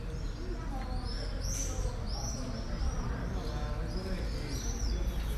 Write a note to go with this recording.
Ambience of the village, people chatting, car passing, birds. (Binaural: Dpa4060 into Shure FP24 into Sony PCM-D100)